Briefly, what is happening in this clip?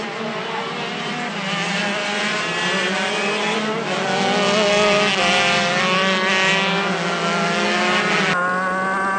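Two-stroke shifter kart engine racing, its pitch climbing and dropping over and over as it revs up through the gears and backs off for corners.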